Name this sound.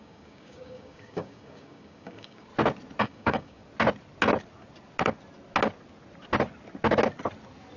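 carving gouge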